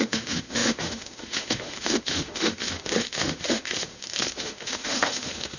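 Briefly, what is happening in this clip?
Plastic wrap and packing tape on a cardboard box being cut and torn open with red-handled cutters, crinkling and tearing. A few sparse clicks come first.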